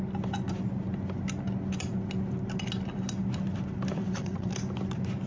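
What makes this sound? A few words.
metal parts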